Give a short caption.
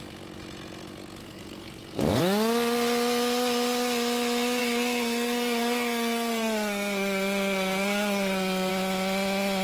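Stihl MS 460 Magnum two-stroke chainsaw with a 32-inch bar and full-skip chain idling.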